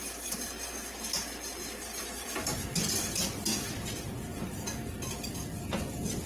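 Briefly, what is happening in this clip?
Wire whisk stirring a pan sauce in a stainless steel saucepan, with scattered metallic clinks and scrapes as it strikes the pan's side and bottom.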